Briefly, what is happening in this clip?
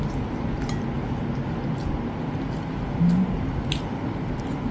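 Steel chopsticks ticking and scraping on a whole boiled chicken as its tender meat is pulled off the bone, with soft squishing of the flesh.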